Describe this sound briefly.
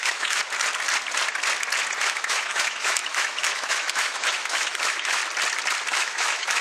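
A large theatre audience applauding steadily: a dense wash of many hands clapping.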